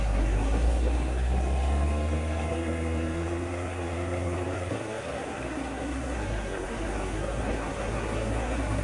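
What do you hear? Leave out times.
Heavily loaded diesel trucks driving past on a gravel road: a steady low engine hum.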